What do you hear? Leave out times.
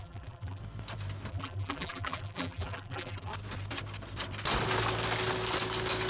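Kubota mini excavator's diesel engine running with a low hum while its bucket works demolition debris: a rapid patter of cracks and clatters of splintering, falling wood.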